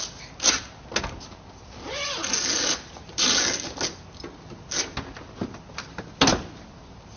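A zipper rasping in several short runs as a side window is unzipped and pulled free of a Jeep Wrangler JK soft top, with vinyl rustling and a sharp snap about six and a half seconds in.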